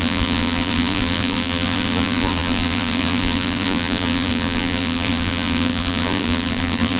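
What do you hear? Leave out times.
Automatic flat-bottle filling, plugging and capping machine running.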